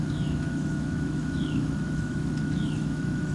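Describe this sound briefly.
A steady low engine-like hum runs throughout.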